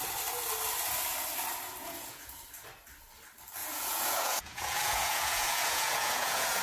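Steel blade of a long-handled stand-up trowel scraping across wet cement-based floor-patch compound on a concrete slab, smoothing it in long strokes. The loudest stroke cuts off sharply a little past halfway, and another stroke follows.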